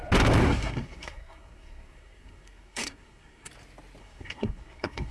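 A car collision heard from inside the dashcam car: one very loud crash about half a second in as the oncoming car strikes it. It is followed by a single knock a few seconds later and a short run of lighter knocks and clicks near the end.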